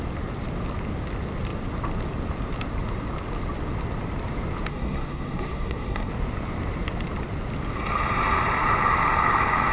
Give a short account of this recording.
Underwater recording (3m deep) which in parts sounds more like a fireplace for me. Recorded with Cold Gold Hydrophone on Tascam DR 100 Mk3.